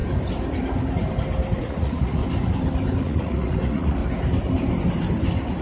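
Steady low rumble of a boat's diesel engine, with a few faint held tones above it and no pauses.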